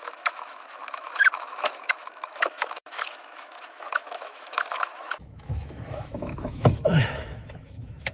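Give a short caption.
Hands working by feel at the pedal bracket under a car's dashboard, handling small plastic and metal parts: scattered clicks, taps, scrapes and rustles.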